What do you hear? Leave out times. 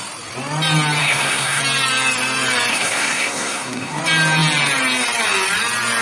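Electric hand planer running and cutting along a wooden plank, its motor pitch sagging and recovering as the blades bite over repeated passes.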